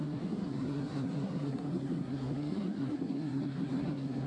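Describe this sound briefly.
Offshore racing powerboat engines running with a loud, steady drone.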